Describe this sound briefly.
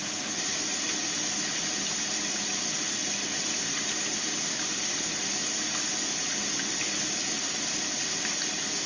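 Water running down the stepped spillway of a Lego model dam, a steady, even splashing hiss.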